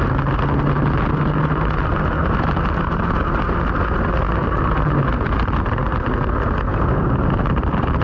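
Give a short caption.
Racing kart engine running hard, heard onboard, its note rising and falling as the kart slows and picks up speed through the corners, over a steady rush of wind and water spray on the wet track.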